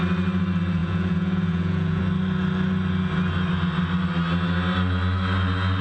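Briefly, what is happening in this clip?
DJI Phantom 1 quadcopter's electric motors and propellers running in flight, a steady loud hum heard up close from the drone's own camera, its pitch shifting a little as the motors change speed.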